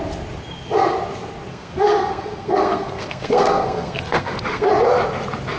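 A dog barking in single barks, about once a second, six or so in all.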